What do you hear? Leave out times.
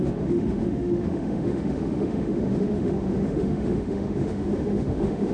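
Tram running on its rails.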